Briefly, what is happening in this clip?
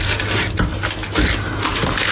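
Baking paper crinkling and rustling in irregular bursts as a large raw byrek is eased onto it in a baking tray, with a few light knocks.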